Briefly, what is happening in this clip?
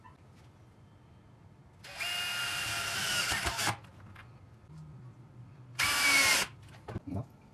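Scattered clicks and knocks of wooden parts and hardware being handled.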